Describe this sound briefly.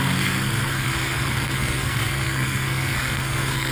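WaveRunner personal watercraft engine running at speed over rushing water and spray. Its pitch rises and falls a few times with throttle changes.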